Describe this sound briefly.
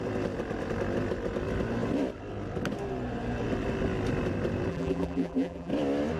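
Dirt bike engine running under load on a trail.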